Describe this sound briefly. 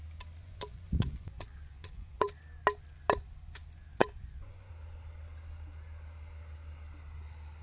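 Wooden pestle pounding garlic and ginger in a stone mortar.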